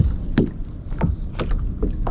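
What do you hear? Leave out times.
Small waves slapping against a plastic sit-on-top kayak's hull in irregular knocks, over a low wind rumble on the microphone.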